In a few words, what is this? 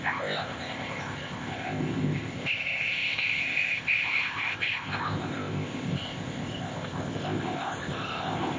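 vehicle horn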